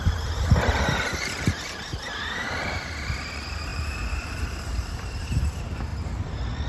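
Electric motor and gears of a mini HBX RC monster truck whining as it drives, the pitch rising and falling with the throttle, with a brief rush of noise about a second in.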